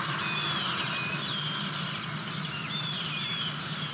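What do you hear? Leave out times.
Woodland ambience at a nest.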